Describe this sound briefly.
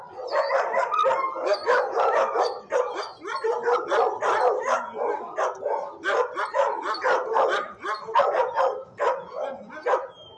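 Shelter dogs barking in a kennel block.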